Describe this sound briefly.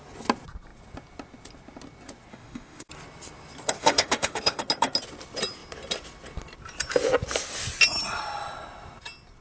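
3/8-inch-drive flex-head ratchet with a 14 mm socket clicking in quick runs as it turns bolts on an engine bracket, mixed with sharp metal clinks of the socket and tools. The bursts come several times with short pauses between.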